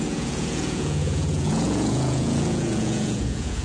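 Chevy 350 V8 of a 1979 Jeep CJ-5 revving hard under load as it pushes through deep creek water. The engine note gets louder about a second in, climbs around the middle, then falls back near the end.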